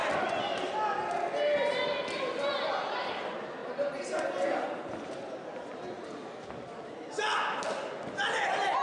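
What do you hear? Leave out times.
Kickboxing bout: gloved punches and kicks landing with scattered sharp slaps and thuds, under continuous voices in a large hall.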